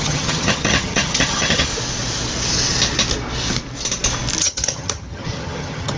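Packing tape on a cardboard shipping box being slit open along the seam: a string of sharp scratchy clicks and tearing strokes, coming in two bursts, the first about half a second in and the second around three and a half to four and a half seconds in.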